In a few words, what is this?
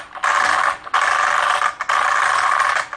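RC car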